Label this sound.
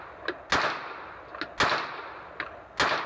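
pistol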